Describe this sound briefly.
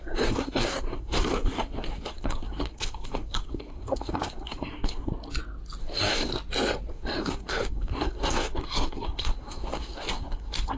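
Close-miked chewing and biting of a crisp coriander-and-zucchini pancake: a dense, irregular run of crunches and wet mouth clicks.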